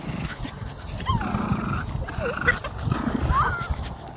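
Puppies play-fighting over a toy, giving several short whines and yips that slide up and down in pitch.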